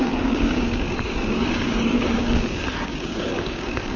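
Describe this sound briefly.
Mountain bike rolling over hardpacked dirt: the knobby tyres give a steady drone that comes and goes, over low wind rumble on the microphone, with a few light rattles from the bike.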